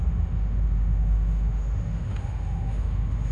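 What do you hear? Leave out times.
Steady low outdoor rumble.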